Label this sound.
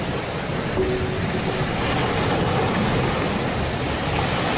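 sea waves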